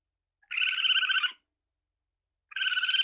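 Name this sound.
weasel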